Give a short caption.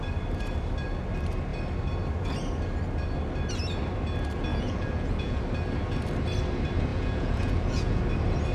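Heritage diesel locomotive approaching at the head of a passenger train, its engine rumble growing gradually louder.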